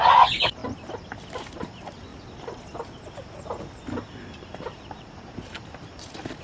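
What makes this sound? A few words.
chicken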